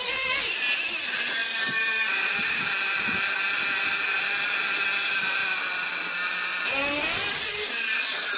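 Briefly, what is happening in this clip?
Nitro engine of a Traxxas Revo RC monster truck running at high revs, a shrill whine that climbs and falls again and again as the throttle is worked.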